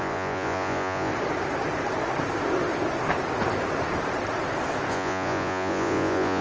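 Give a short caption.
Steady rush of flowing water, with a few faint clicks.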